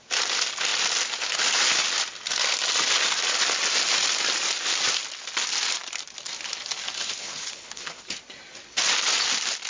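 Plastic courier mailer bag crinkling and rustling as it is handled and opened, then the clear plastic bag around a knitted jumper rustling as it is pulled out. The rustling is loudest in the first half, quieter for a few seconds, then loud again near the end.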